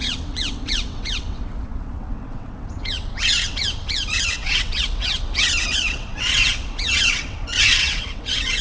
Cologne, Botanischer Garten/Flora, Deutschland - Parrot chat
A flock of free living, green parrots gets together on a tree in the botanical garden having a vivid chat. In the background construction works and traffic noise.